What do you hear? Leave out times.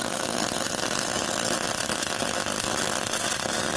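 Welding arc laying a weld bead, fusing a steel leg onto the steel pipe body of a wood stove.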